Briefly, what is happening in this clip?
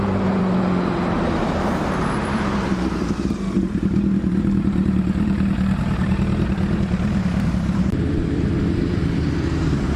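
Superbike engines running close by.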